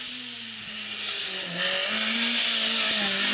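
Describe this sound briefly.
Rally cars at full throttle on a tarmac stage: the engine note rises and falls sharply with each gear change and lift over a loud exhaust rasp.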